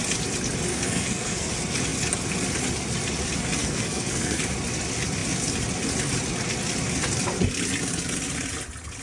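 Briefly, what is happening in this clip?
Water gushing from the inlet of a Panasonic top-loading washing machine into the tub of laundry.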